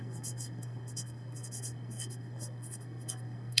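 Felt-tip Sharpie marker writing on paper: a run of short, soft, scratchy strokes as the letters of a word are written, over a steady low hum.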